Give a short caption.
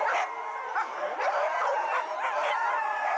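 A chorus of many harnessed husky sled dogs barking, yipping, howling and whining all at once, without a break, the din of teams hitched to their sleds and waiting to run.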